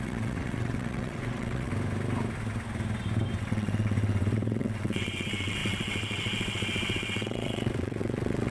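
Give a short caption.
Street traffic: cars and motorcycles running and idling close by, with a steady low engine hum.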